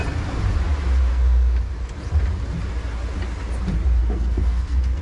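Loud, uneven low rumble of wind buffeting the microphone on a boat under way, with the boat's own running noise beneath it.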